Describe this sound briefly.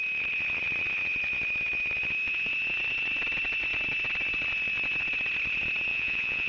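Lama coaxial RC helicopter's electric motors and rotors giving a loud, steady high whine that wavers slightly in pitch with throttle, over constant hiss. Picked up by the helicopter's onboard camera mic and sent over an analog 5.8 GHz audio link.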